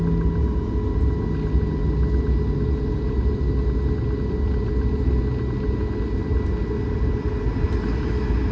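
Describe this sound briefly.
Cabin noise of an Airbus A220-100 taxiing after landing: a steady drone from its idling Pratt & Whitney geared turbofans with a constant hum and a thin high whine, over a low rumble from the rolling airframe.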